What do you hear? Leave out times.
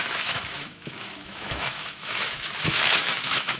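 Plastic packaging wrap crinkling and rustling as a wrapped box is pulled and unwrapped by hand, in uneven handling bursts with a few soft knocks.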